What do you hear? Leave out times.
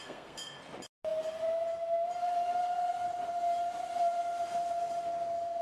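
Steam train running with evenly repeating beats.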